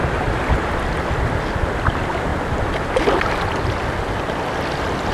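Steady outdoor wash of wind and surf on a rocky shore, with a few faint short high sounds around the middle.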